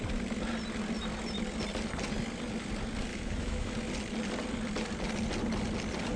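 Mountain bike rolling along a wet, muddy dirt trail: a steady low rumble of tyres and wind, a constant buzz, and scattered sharp clicks and rattles as the bike goes over bumps.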